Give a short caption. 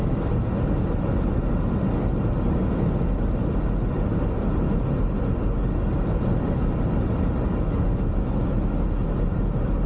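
Car driving along a road: a steady low rumble of tyre and engine noise.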